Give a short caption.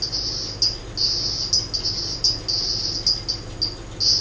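Male Leptophryne borbonica (hourglass or cross toad) giving its mating call.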